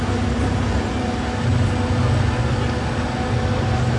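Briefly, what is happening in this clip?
Komatsu PC4000 shovel excavator's 16-cylinder diesel engine and hydraulics running steadily as the boom and front shovel bucket move: a loud, low drone with a steady hum above it.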